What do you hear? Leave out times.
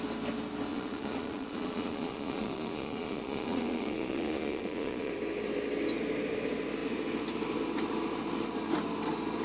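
JCB backhoe loader's diesel engine running steadily as the backhoe digs.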